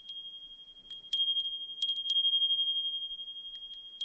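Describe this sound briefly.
Brass suzumushi furin (Japanese wind chime) ringing, its clapper striking at irregular moments so that one clear high tone with a fainter higher overtone rings out and decays after each strike.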